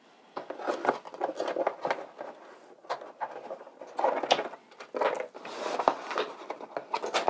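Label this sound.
scissors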